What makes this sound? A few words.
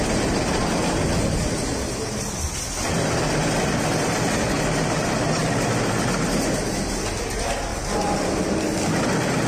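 mesh weaving machine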